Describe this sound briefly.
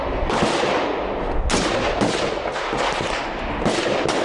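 Gunfire on a busy shooting range.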